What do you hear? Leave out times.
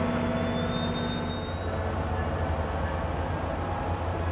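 MBTA Commuter Rail passenger train rolling past at track speed, its coach wheels clicking over rail joints.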